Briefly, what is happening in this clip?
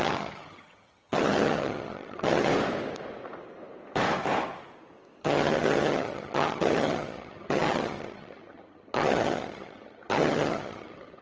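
Lesli Thunder Kong Brutus firework battery firing shot after shot.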